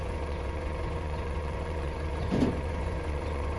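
Mack LEU CNG garbage truck's natural-gas engine idling steadily, with a single brief thump about two and a half seconds in.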